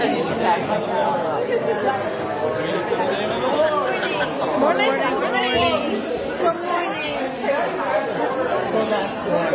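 Congregation greeting and chatting with one another: many voices talking at once, overlapping, with no single voice clear.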